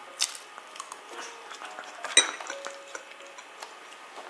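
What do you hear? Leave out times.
Metal fork clinking and tapping against a ceramic plate: a few light clicks.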